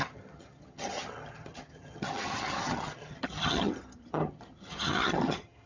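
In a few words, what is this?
card scraper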